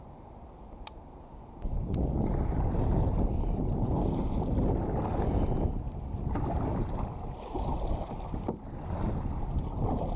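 Strong wind buffeting the microphone, a heavy low rumble that comes in about one and a half seconds in and keeps gusting, over water lapping around a kayak being paddled through choppy water. A few light knocks stand out.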